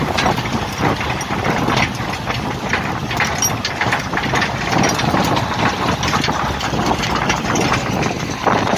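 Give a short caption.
Tractor engine running steadily while towing a trailer along a road, with frequent knocks and rattles from the trailer.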